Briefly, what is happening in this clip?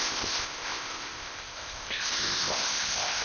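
Rummaging through a dumpster: trash bags and packaging rustling and crinkling, with a few soft knocks.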